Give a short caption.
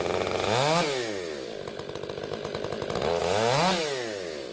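Stihl MS500i fuel-injected two-stroke chainsaw running steadily.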